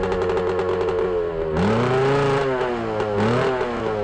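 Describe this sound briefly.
Early-1980s Yamaha YZ250's water-cooled single-cylinder two-stroke engine idling steadily.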